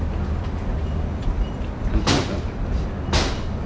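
Tea factory machinery running with a steady low rumble, broken twice about a second apart by a short loud hiss.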